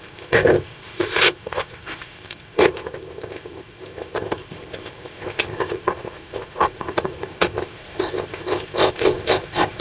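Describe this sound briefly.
Small metal parts of a lathe carriage stop being handled and screwed together by hand.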